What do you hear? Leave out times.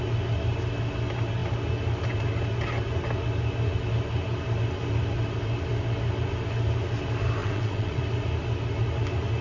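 A steady mechanical hum.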